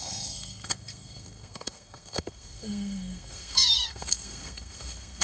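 Kittens playing: one gives a short, high, wavering mew about three and a half seconds in, just after a brief lower sound, among scattered light taps and scuffles.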